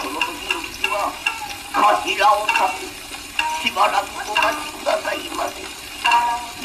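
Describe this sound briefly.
Rōkyoku (naniwabushi) narration, a man's half-spoken, half-chanted voice in short phrases, played from a 78 rpm shellac record on a gramophone. The sound is thin, with no bass, and a steady crackle and clicking of record surface noise runs under the voice.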